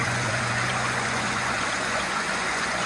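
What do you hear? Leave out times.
Small woodland brook running over rocks.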